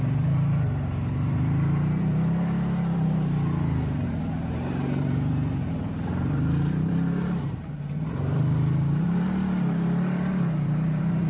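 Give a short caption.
Side-by-side UTV engine heard from the cab while driving, the revs rising and falling again and again as the throttle is worked.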